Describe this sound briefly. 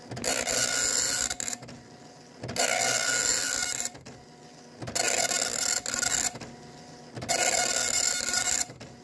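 Star LC-10C nine-pin dot-matrix printer printing lines of text.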